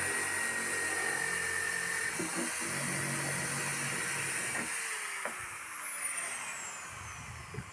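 JCB electric impact drill with a hole saw cutting through the wall of a plastic water tank, motor running steadily under load. About five seconds in the trigger is released and the motor winds down with falling pitch.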